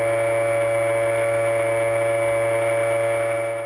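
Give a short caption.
Steady drone of the homebuilt ROV's modified bilge-pump thruster motors, heard underwater through the camera housing. It rises briefly in pitch as the motors spin up.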